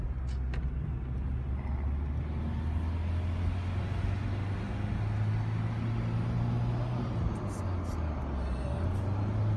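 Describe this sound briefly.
Road noise inside a moving car's cabin: a steady low engine and tyre drone, its pitch shifting a couple of times.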